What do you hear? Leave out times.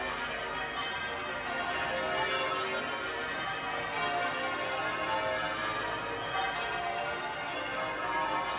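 Change ringing on St Paul's Cathedral's ring of twelve church bells, a continuous, dense peal of many overlapping bell strikes at different pitches.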